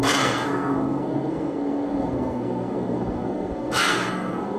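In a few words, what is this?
breathing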